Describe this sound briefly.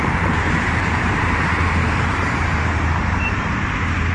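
Steady outdoor city noise, a constant hiss with a low rumble like road traffic.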